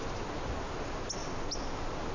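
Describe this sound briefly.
Wilderness ambience.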